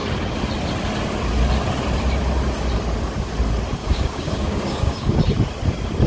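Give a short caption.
Street traffic ambience: vehicles running and passing at an intersection, with gusts of wind buffeting the microphone.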